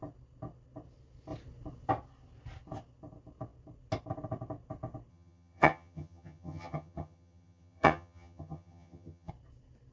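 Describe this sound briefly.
Chef's knife cutting a block of tempeh into cubes.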